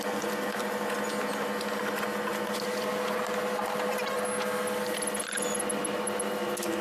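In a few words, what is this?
hand tools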